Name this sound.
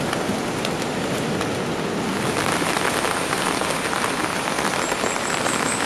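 rain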